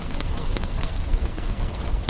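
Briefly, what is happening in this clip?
Steady rain on wet city pavement, with many small drop ticks over a low rumble.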